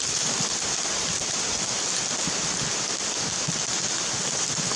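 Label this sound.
frying meat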